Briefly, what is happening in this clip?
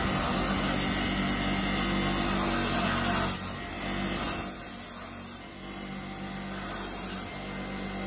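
Bench grinder running with a wire wheel, a cast aluminium skull held against the wheel to clean and polish it: a steady motor hum under a rough brushing noise.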